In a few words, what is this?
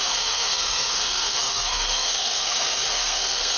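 hiss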